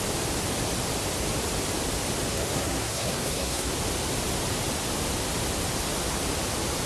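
Steady, even hiss with no distinct knocks, calls or other events standing out of it.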